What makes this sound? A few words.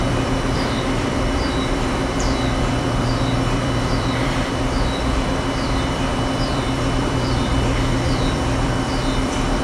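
machine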